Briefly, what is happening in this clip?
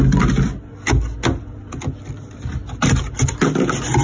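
Kitchen knife blade scraping and chipping thick ice off the inside walls of a freezer, in quick, irregular rasping strokes with a couple of brief pauses.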